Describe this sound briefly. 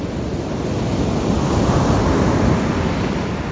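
Ocean surf breaking on a sandy beach.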